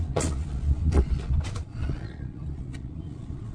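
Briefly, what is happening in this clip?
Scattered clicks and knocks of hoses, clips and engine-bay parts being handled and refitted by hand, several close together early on and a few more spaced out later, over a low steady rumble.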